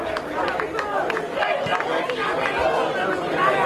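Several people talking and calling out at once at an amateur football match, the words indistinct.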